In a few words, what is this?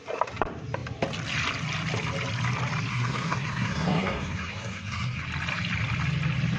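pouring water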